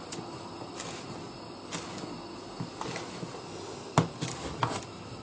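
Kitchen knife chopping anchovy fillets on a plastic cutting board: irregular light taps of the blade against the board, with two louder knocks about two-thirds of the way through.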